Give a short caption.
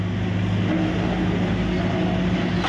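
Case 770EX backhoe loader's diesel engine running steadily while its bucket knocks down a brick wall. Bricks crash and clatter onto the rubble pile.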